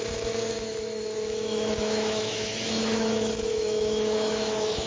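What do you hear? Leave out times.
Bissell PowerForce upright vacuum cleaner running with a steady motor whine, the rush of suction swelling and fading as the head is pushed back and forth over carpet.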